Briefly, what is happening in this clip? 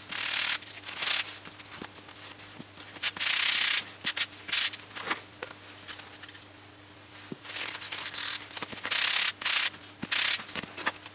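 About a dozen short bursts of scratchy rubbing and scraping.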